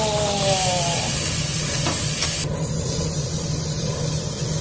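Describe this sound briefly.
Beef steak searing in a hot frying pan, a steady loud sizzle as the meat is turned with tongs.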